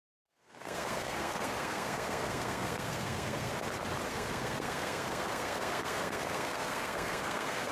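Rain falling: a steady hiss with scattered drop ticks, fading in about half a second in.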